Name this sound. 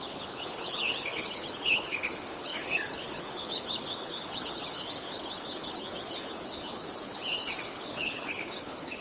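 songbird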